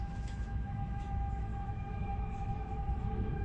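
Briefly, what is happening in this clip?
A Guangzhou Metro Line 6 linear-induction-motor train running, heard from inside the car: a low rumble under steady electric whine tones.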